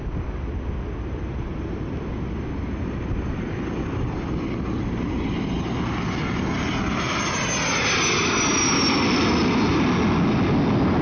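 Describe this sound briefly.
Cessna Citation I business jet taking off, its two Pratt & Whitney Canada JT15D turbofans at full power.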